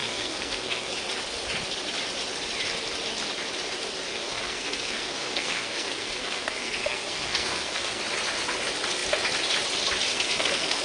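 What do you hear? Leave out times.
Small clear forest brook trickling and splashing, a faint steady hiss of running water.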